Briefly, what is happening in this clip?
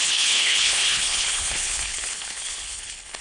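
Scallions, ginger and chilies frying gently in hot oil in an iron wok.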